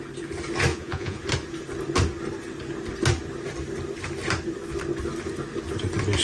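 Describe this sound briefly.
Short, scattered taps and clicks as turmeric-coated hilsa fish steaks are handled, turned and rubbed on a ceramic plate, over a steady low hum.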